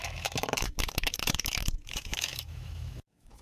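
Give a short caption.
A car tyre crushing plastic toys and paper cups: repeated cracking, snapping and crunching, in several separate takes that cut in and out abruptly.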